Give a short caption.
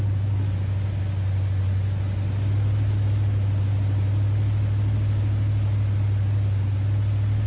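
Freshly assembled 440 big-block V8 with a tunnel ram and two carburetors, running steadily at a fast idle.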